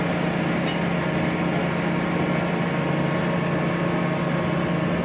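Truck crane's diesel engine idling with a steady hum, and a light click about half a second in.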